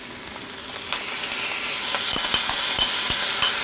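Sauce sizzling as it hits egg noodles in a hot wok, the hiss building about a second in, with sharp crackles and pops from about two seconds in.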